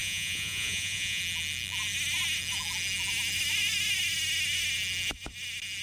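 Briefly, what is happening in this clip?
Sougayilang 1000 spinning reel's drag buzzing as a hooked tambacu runs and strips line off the spool, a continuous high buzz that wavers in speed.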